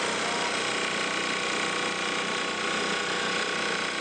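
Onan engine of a 3-kilowatt MEP-701A military generator running steadily, heard up close with its engine compartment open.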